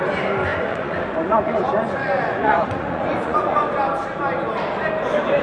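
Background voices of many people in a sports hall, overlapping talk and calls with no one speaker standing out.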